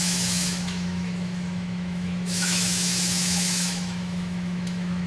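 Kitchen faucet running in two hissing bursts of water, each about a second long, with a steady low hum underneath.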